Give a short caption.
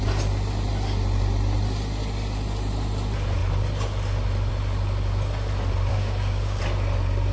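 JCB 3DX backhoe loader's diesel engine running steadily under load as it works.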